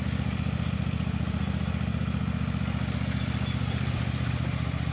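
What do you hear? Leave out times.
Riding lawn mower's gasoline engine running steadily while mowing grass.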